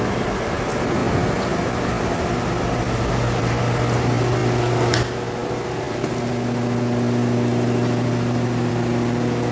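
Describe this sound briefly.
Continuous low outdoor rumble of background noise.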